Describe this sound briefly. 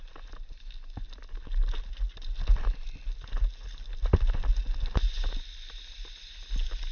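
Boots crunching and sliding down loose rock scree.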